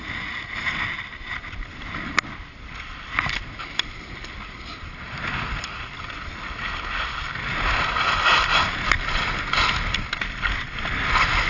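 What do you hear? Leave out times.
Skis sliding and scraping over packed snow on a downhill run, with wind on the microphone. The hiss rises and falls in level, and a few sharp knocks stand out.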